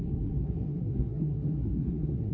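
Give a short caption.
Cabin noise of an Airbus A320-family jet airliner in flight, heard from a window seat: a steady low rumble of engines and airflow.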